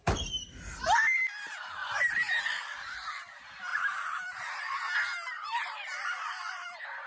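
A loud rumbling noise cuts off about a second in. Then a group of kids scream and shout excitedly, many high voices overlapping.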